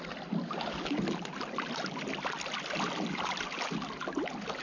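Light water lapping with many small, irregular clicks and ticks.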